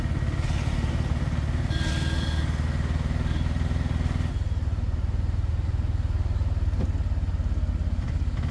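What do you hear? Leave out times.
A motorcycle engine running steadily while being ridden, with a constant low rumble; other traffic passes now and then.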